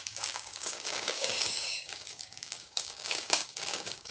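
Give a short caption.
Plastic packaging of a diamond painting kit crinkling and rustling as it is handled and folded away by hand, in a quick irregular run of crackles.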